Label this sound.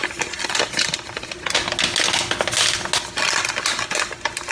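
snack wrapper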